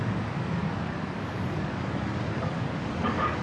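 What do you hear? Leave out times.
Steady traffic on a busy city road: cars, vans and motorbikes running past.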